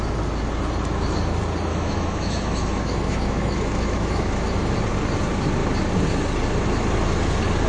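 A Mahindra XUV500 SUV creeping up at walking pace, its engine running low and steady, growing gradually louder as it draws up close.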